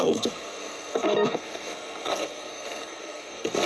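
Ghost box radio sweeping rapidly through stations: a steady static hiss broken about four times by short snatches of broadcast sound.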